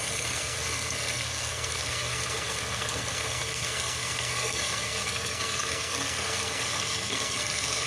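Sliced onions with garlic and ginger paste sizzling steadily in hot oil in a pot, stirred with a wooden spatula, over a steady low hum.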